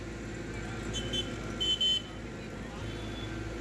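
Street traffic under a steady low engine hum, with a vehicle horn sounding two short high beeps, about a second in and again about two seconds in.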